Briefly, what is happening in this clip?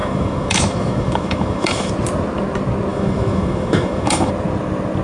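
Scattered sharp light clicks and taps.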